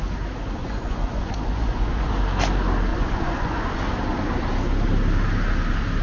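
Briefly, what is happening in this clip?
Steady low outdoor rumble, heaviest in the deep bass.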